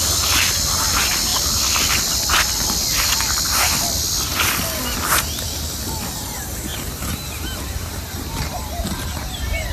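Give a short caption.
Pasture ambience.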